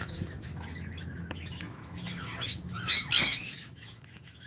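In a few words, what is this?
parrot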